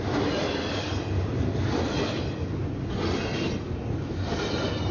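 Double-stack intermodal container train's well cars rolling past: a steady rumble and clatter of steel wheels on the rails, swelling with a hiss about once a second as each set of wheels goes by.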